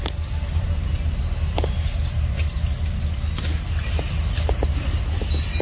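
A macaque eating a ripe mango: scattered wet clicks and smacks of chewing, over a steady low rumble, with a couple of short high chirps near the middle and the end.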